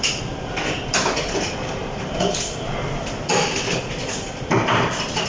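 A handful of light knocks and clicks, a few seconds apart, as a smartphone is handled and set down on its cardboard box tray. The sharpest knock comes a little over halfway through and a quick double knock follows about a second later, over a steady low room noise.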